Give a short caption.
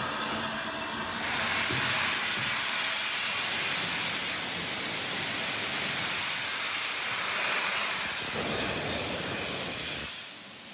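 Steam locomotive 60103 Flying Scotsman, a three-cylinder LNER A3 Pacific, hissing loudly as steam blasts from its open cylinder drain cocks while it moves slowly.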